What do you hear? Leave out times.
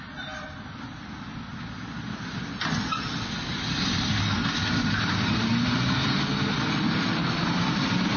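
Electric street tram running close by.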